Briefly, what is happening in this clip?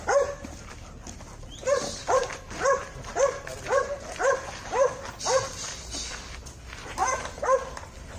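Belgian Malinois barking during bite-sleeve protection training.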